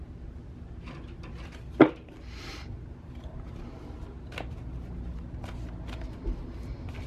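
Tarot cards being shuffled and handled: scattered light flicks and rustles, with a sharp click about one and a half seconds in followed by a brief swish.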